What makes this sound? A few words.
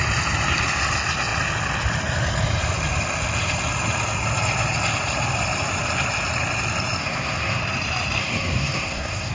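running water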